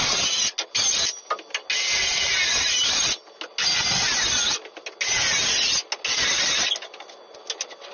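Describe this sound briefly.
A few scattered knocks of lumber being handled.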